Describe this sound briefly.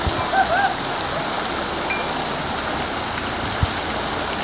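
Steady rush of water pouring out of a water slide's exit into the splash pool.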